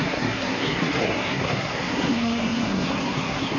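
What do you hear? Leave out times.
Man-made wall waterfall running: a steady, even rush of falling water.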